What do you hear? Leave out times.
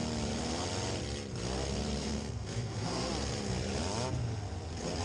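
Demolition derby car's engine, heard from inside the car, revving hard and rising and falling in pitch over and over as the car is driven, with brief dips in between.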